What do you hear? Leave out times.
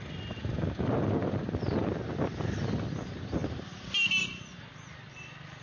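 Road travel heard from a moving motorcycle.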